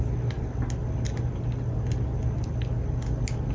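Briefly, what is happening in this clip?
Scattered small metallic clicks and ticks of a screwdriver and the metal HO scale locomotive kit being handled as the body screws are tightened.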